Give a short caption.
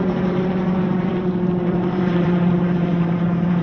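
Steady engine drone holding an even pitch, loud and unbroken.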